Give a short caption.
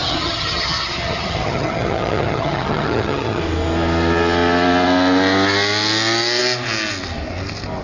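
Racing motorcycles running past one after another, loud, with about four passes; each engine note rises as the bike approaches and drops as it goes by.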